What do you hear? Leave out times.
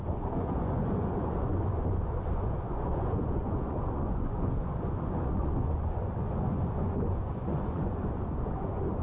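Steady low rumbling of wind buffeting the microphone and water rushing past a GP14 sailing dinghy under way in racing conditions.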